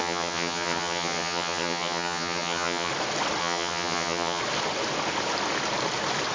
Leona Heights park creek, upstream ---- Oakland - Leona Heights park creek, upstream ---- Oakland
water roaring and rushing through a narrow canyon of Leona ... this is my favorite East Bay creek and hike alongside of it... It doesn't look like on a picture from above, but Leona canyon is actually very beautiful and it holds some of the last first grove redwoods in East Bay
Alameda County, California, United States of America, 7 March 2010, 03:10